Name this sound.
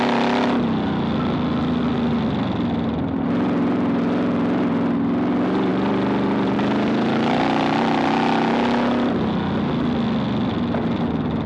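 race car engine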